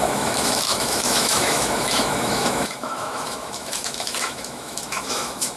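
Biting and chewing a burger wrapped in raw leaves: a sharp crunch at the first bite, then crisp leaf crunches and moist chewing, with the paper wrapper crinkling in the hands. A steady background hiss drops away about three seconds in, leaving quieter chewing and small crinkles.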